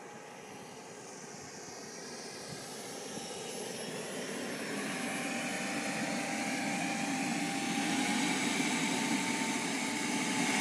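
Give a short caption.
RC model jet's turbine engine running as the jet taxis, a hissing rush with high whines that waver up and down in pitch.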